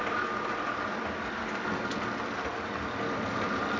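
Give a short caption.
OO gauge model train with a rake of hopper wagons running past on the track, a steady rolling rumble of small wheels on rail with a faint motor hum.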